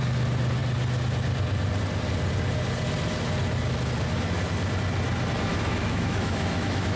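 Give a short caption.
Norfolk Southern diesel freight locomotives running with a steady low engine drone, growing slightly louder as the train approaches and passes close by.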